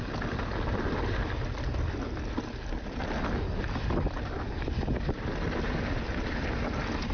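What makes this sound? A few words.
mountain bike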